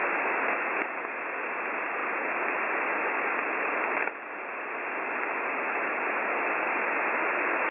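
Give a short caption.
Radio static from an online shortwave receiver in AM mode.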